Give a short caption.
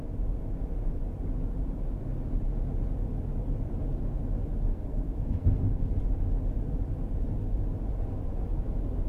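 Steady low rumble of a moving van's engine and tyres at highway speed, heard inside the cab.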